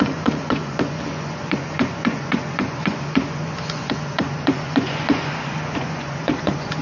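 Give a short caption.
Wooden mallet tapping a bed-die piece down onto a die-cutting machine's die board.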